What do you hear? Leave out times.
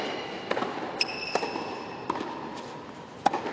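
Tennis balls struck by rackets and bouncing on a hard court during a practice rally.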